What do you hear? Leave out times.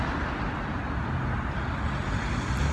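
Steady noise of city street traffic, cars running past in a continuous hum.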